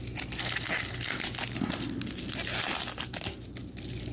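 Plastic bubble wrap crinkling and crackling as hands pull it open, with the sharpest crackle about three seconds in. It dies down near the end.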